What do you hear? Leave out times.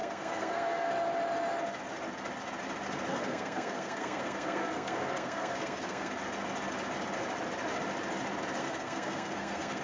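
Metal lathe turning a torque converter from a CD4E automatic transmission, the cutting tool shaving the steel shell to cut the converter open: a steady, loud grinding rattle of machining.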